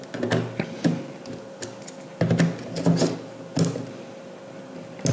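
Small plastic clicks and taps as a lithium-ion battery is pushed into a Nikon D3400's grip compartment and the battery door and latch are worked, with a sharp click a little before three and a half seconds in and another cluster near the end.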